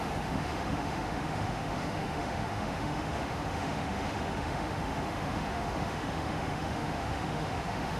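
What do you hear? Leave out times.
Slow-moving BNSF grain train of covered hopper cars rolling steadily along the track, heard from inside a parked car.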